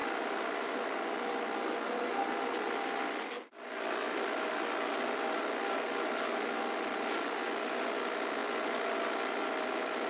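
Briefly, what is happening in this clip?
Massey Ferguson 1020 compact tractor's 1.1-litre diesel engine running steadily under load, pulling a disc harrow through a field.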